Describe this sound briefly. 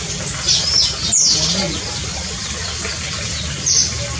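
Bird calling with short, high notes that slide downward, about ten of them scattered through, some in quick pairs.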